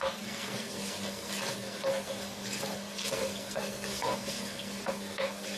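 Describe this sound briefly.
Wooden spatula pressing and mashing softened bánh tét slices in a nonstick pan of simmering water, with irregular sharp taps of the spatula against the pan over a steady bubbling hiss. A steady low hum runs underneath.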